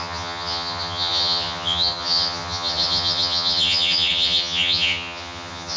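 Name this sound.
wildlife chirping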